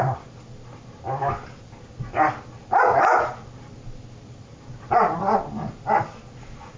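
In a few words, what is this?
dog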